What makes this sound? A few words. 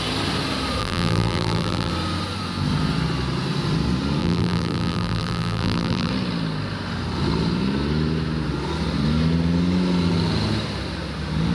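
truck engine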